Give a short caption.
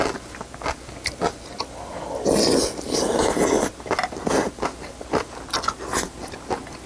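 Close-up eating sounds of hot pheasant-and-rice porridge taken by the spoonful: slurping and chewing in several separate bursts, with smaller wet clicks between.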